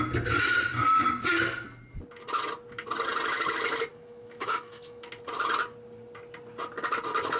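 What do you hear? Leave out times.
A checkering file rasping back and forth across the spine of a 1095 steel knife blade held in a vise, cutting thumb jimping.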